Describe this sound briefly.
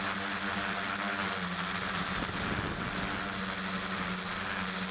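The four electric motors and propellers of an SK450 quadcopter droning in flight, heard from a camera mounted on the airframe. The drone holds one steady pitch that dips and wavers a few times as the throttle changes, with rushing air noise underneath.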